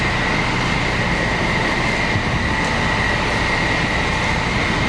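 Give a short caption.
Steady machinery noise: a constant low rumble with a thin high whine running over it, unchanging throughout.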